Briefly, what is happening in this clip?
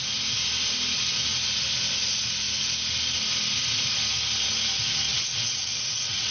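Bench grinder running with a metal part held against the wheel: a steady grinding hiss over the motor's hum.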